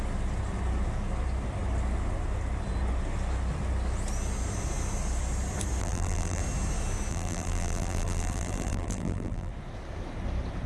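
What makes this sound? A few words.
boat engine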